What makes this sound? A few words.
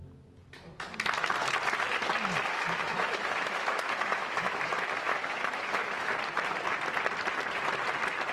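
audience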